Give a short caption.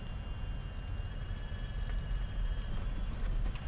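Van driving on the road, heard from inside the cabin: a steady low rumble of engine and tyre noise.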